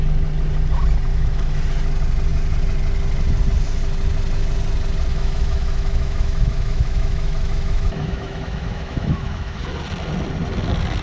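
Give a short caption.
Portable air compressor running with a steady whine over a low mechanical hum.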